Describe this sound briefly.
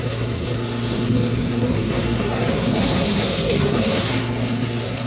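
Muddy water pouring steadily out of steel outlet pipes into the chambers of a stainless-steel portable sediment tank, a continuous splashing rush, with a steady engine hum beneath it.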